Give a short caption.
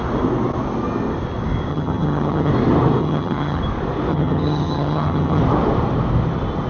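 Boeing 787-10's Rolls-Royce Trent 1000 turbofans at take-off power as the jet climbs away after lift-off.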